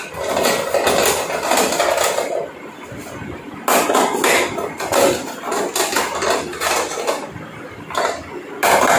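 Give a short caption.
A screwdriver driving and tightening screws through the metal mounting plate of a top-load washing machine gearbox, with irregular metallic clinks, knocks and short scrapes.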